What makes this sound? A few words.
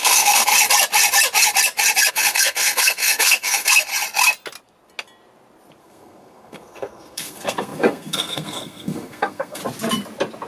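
hacksaw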